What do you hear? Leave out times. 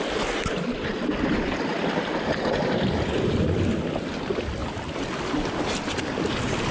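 Sea waves washing in a steady rush, with wind on the microphone.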